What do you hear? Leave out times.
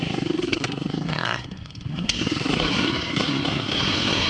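Off-road dirt bike engine riding a dirt trail, its revs rising and falling again and again as the throttle opens and closes.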